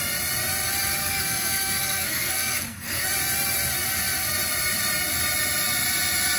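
Small electric motors of a homemade wheeled drone whining steadily under throttle. The pitch dips sharply and comes straight back about three seconds in, then falls away near the end as the throttle is eased off.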